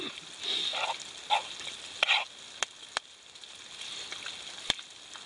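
Eating sounds: a metal spoon clicking and scraping on a frying pan, with a few sharp clicks, and short chewing and mouth noises in the first half as pancake is eaten.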